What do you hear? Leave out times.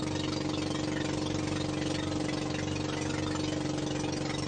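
A boat's engine running steadily at an even speed, with no change in pitch or loudness.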